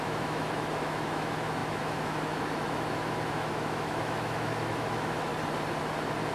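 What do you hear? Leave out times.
A steady mechanical drone: a low hum under a wide hiss.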